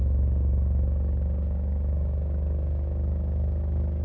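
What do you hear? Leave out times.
Earthquake Tremor X124 12-inch subwoofer playing free air.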